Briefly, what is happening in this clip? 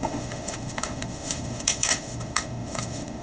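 Small plastic clicks and handling noise from a Flip Ultra pocket camcorder being worked with both hands.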